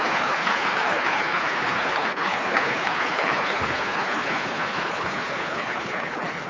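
Large audience applauding, swelling in at once and then slowly dying away.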